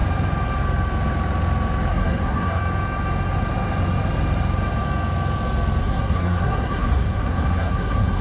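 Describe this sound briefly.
Fiat 480 tractor's three-cylinder diesel engine running steadily under load, driving a wheat thresher by its shaft. Together they make a continuous low rumble with a high whine that wavers slightly in pitch.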